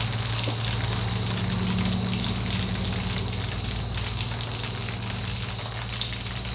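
Chicken frames deep-frying in a wok of hot oil, sizzling and crackling steadily, with a low steady hum underneath.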